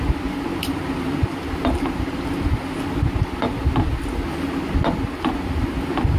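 Fingers mixing rice on a metal plate. Sharp clicks come about six times at uneven intervals as fingers strike the plate, over a steady low hum.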